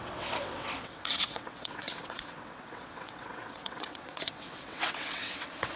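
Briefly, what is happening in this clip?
Cat crunching dry kibble.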